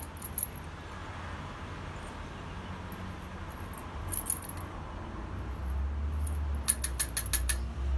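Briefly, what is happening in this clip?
Small bits of tool steel and saw-blade slivers clinking against each other and against a stainless steel tube as they are handled and packed into it: scattered light clicks.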